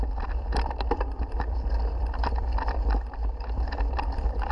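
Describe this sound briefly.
Mountain bike ridden over a rough grass and dirt track, heard through a camera mounted on its handlebars: a steady heavy rumble of wind and vibration, broken by frequent knocks and rattles as the bike jolts over bumps.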